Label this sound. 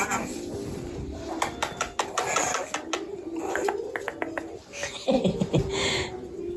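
puppy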